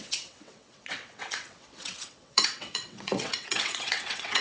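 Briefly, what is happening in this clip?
Forks and knives clinking and scraping against plates and bowls as people eat, in irregular sharp clinks with a few longer scraping stretches.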